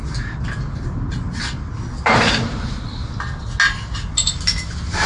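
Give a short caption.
Metal clinks and knocks from a steel shovel blade being handled and struck with a hammer to knock the broken handle stub out of its socket.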